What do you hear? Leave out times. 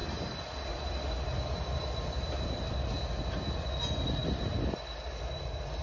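A set of Norfolk Southern diesel-electric locomotives passing at close range and pulling away: a heavy engine drone with the rumble of wheels on rail.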